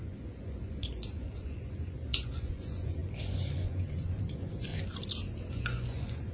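Raw beef steak being squeezed in the hands and bitten into: a few scattered wet smacks and squelches over a steady low hum.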